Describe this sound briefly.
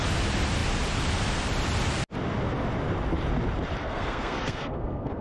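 Loud steady roar of a waterfall pouring into its pool.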